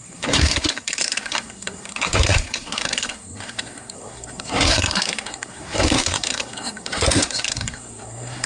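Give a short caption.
Dirt bike being kick-started over and over without the engine catching.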